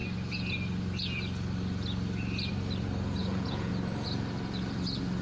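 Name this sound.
birds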